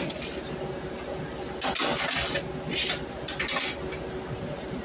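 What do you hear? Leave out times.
A metal utensil clinking and scraping against a skillet and a glass serving dish as fried sweet plantains are lifted out of the pan. It comes in several short bouts of clatter.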